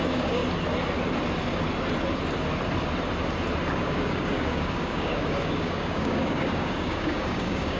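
Steady street noise from motor vehicles, an even rumble.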